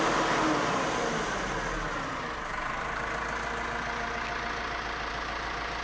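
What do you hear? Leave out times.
Massey Ferguson 5445's four-cylinder diesel engine heard from inside the cab, idling steadily.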